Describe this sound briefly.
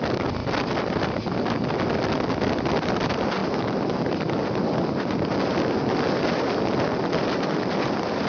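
Moving Indian Railways passenger train heard from an open window or door: a steady rushing rumble of the coaches running along the track, with wind buffeting the microphone and many small clicks and rattles throughout.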